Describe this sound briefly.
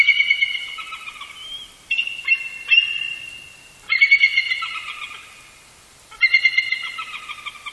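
Male bald eagle calling: a run of soft, high piping notes.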